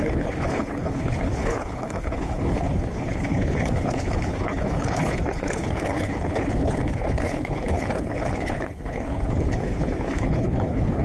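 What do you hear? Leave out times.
Wind buffeting the microphone over the crunch and rattle of a mountain bike's tyres and frame on a loose gravel dirt road at speed.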